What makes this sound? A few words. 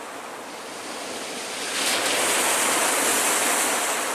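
sea waves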